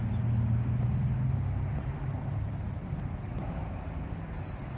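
Road traffic noise: a motor vehicle engine hums steadily over a wash of tyre and road noise.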